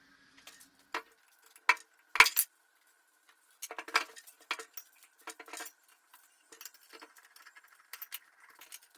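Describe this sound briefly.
Sharp metallic clinks and taps as a grooved pulley is handled and seated at the base of a milling machine's spindle motor.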